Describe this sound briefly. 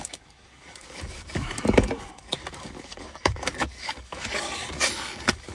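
A cardboard shipping box being slit open with a knife and unpacked: scraping and tearing of cardboard, rustling of packing, and scattered sharp knocks as the contents are handled.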